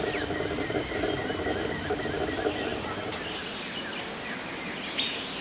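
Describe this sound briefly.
Tropical dusk ambience over a forest-fringed lake: steady high-pitched insect trilling throughout.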